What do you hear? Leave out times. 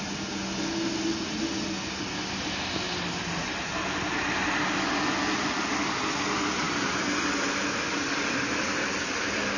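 Comac ride-on scrubber drier running as it scrubs and vacuums a stone platform floor: a steady motor hum over a wash of suction noise, its low tone wavering slightly in pitch.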